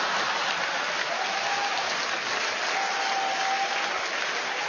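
Large theatre audience applauding after a punchline, a dense steady clapping that eases off slightly toward the end.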